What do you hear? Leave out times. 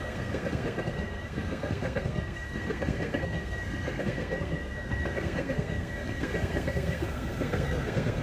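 Electric intercity passenger train passing close by.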